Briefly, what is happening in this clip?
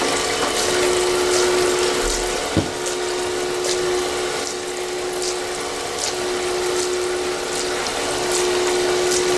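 Automatic gold panning machine running.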